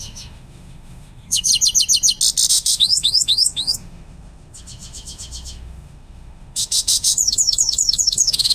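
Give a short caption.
Caged grey-crowned goldfinch singing: phrases of rapid, high twittering trills.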